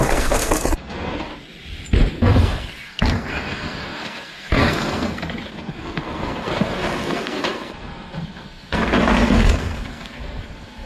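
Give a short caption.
Full-suspension mountain bike ridden down a dirt trail.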